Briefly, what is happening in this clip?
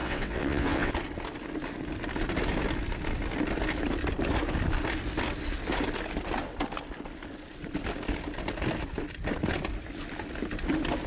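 Devinci mountain bike riding down dirt singletrack: tyres rolling over the dirt, with frequent rattles and knocks from the bike over bumps and roots, swelling and easing with speed.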